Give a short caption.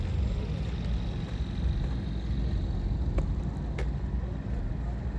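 Steady low rumble of outdoor background noise.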